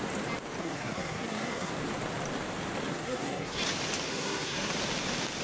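Hot oil sizzling steadily as a flatbread deep-fries in a wok. A little over halfway through, the sound switches to a brighter, hissier sizzle of strips frying in a pan.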